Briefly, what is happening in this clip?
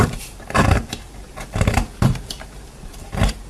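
A craft knife blade cutting and crumbling dry, brittle soap.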